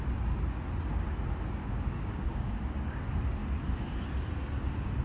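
Steady low rumble of road traffic, with no single vehicle standing out.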